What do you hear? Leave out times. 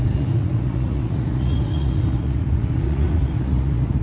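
Steady low background rumble with a faint steady hum.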